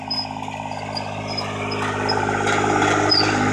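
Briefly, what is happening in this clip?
John Deere 430 garden tractor's three-cylinder Yanmar diesel engine running steadily under load while pulling a disc harrow, growing louder as the tractor comes up close.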